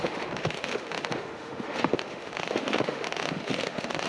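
Footsteps and husky paws crunching through fresh snow: a dense, irregular crackling.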